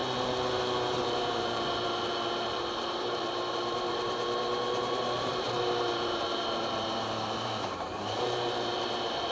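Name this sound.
motorcycle engine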